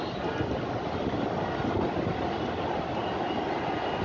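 Distant city traffic: a steady hum of vehicles with a slight swell about two seconds in.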